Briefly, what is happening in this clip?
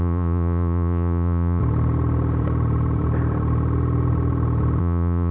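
Ski-Doo Gen 4 850 snowmobile's two-stroke twin engine idling steadily, its pitch holding level.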